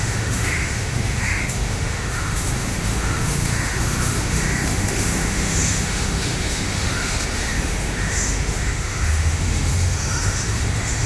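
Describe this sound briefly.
Crows cawing now and then, with smaller birds chirping, over a steady low rumble of traffic.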